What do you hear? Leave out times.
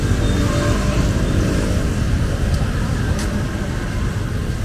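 Street traffic.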